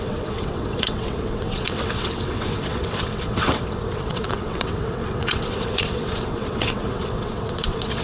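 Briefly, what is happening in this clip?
Dwarf honeybees buzzing steadily around their exposed comb. About six sharp snips of hand pruning shears are spread through it as stems around the nest are cut.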